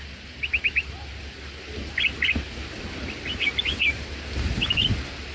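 Red-whiskered bulbul giving short bursts of quick, sharp chattering notes, four or five bursts spaced about a second apart. These are the calls of a parent bulbul at a nest that a snake has just raided.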